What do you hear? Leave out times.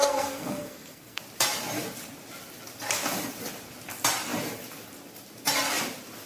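A long metal paddle scrapes and knocks against the sides of a large metal cooking pot as a big batch of chopped vegetables is stirred.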